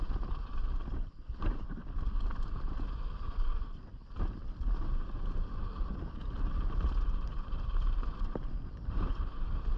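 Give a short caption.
Wind rushing over a chest-mounted action camera's microphone while a Canyon Strive enduro mountain bike runs fast down a dirt trail, with tyre noise and occasional sharp knocks and rattles from the bike.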